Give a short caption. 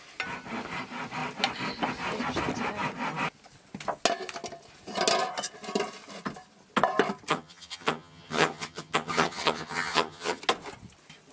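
A large steel cooking pot and its metal lid being handled over a wood fire: a run of clattering knocks and scrapes as the lid is set in place and bricks are laid on top to weigh it down, with fainter ticks before it starts.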